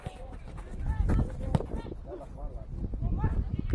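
Players and people at the pitch side shouting during play, over a low rumble of wind on the microphone, with a few sharp knocks, such as the ball being kicked.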